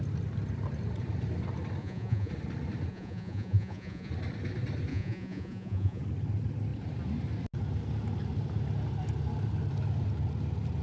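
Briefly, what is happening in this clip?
A steady low engine rumble from an engine running close by, with faint voices in the background.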